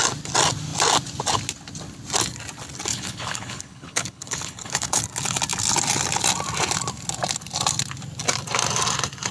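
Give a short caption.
Plastic wrapping around a new motorcycle tyre being slit with a knife and pulled off.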